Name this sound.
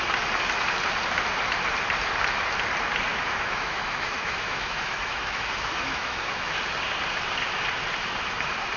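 applause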